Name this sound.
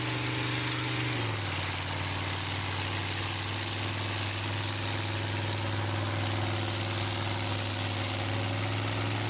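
tractor engine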